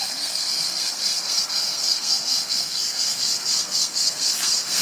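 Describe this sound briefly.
A steady chorus of chirping insects, high-pitched and rapidly pulsing.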